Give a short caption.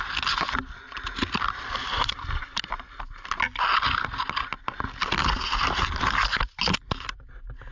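Shrub leaves and twigs rustling and scraping close to the microphone in irregular spells, with many small clicks and snaps, over a low rumble of handling noise.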